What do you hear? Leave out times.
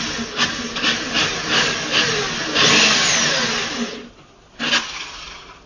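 Handheld power drill boring into plywood.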